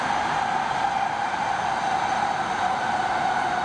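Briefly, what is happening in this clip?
TriMet MAX light-rail car running in a tunnel, heard from inside the car: a steady rumble of wheels on rail.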